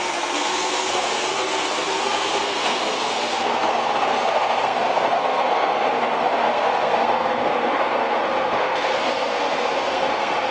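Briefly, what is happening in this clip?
Fukuoka City Subway Hakozaki Line train pulling away from the station.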